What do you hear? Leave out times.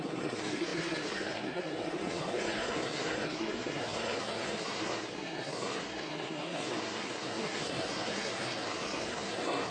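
Factory machinery running with a steady mechanical din.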